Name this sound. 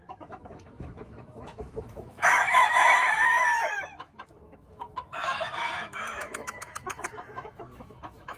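rooster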